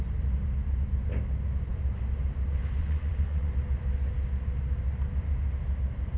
La Faute-sur-Mer, France - Fishing vessels
Fishing vessels going to the mussels, early on the morning during the very low tide. The sound is deaf.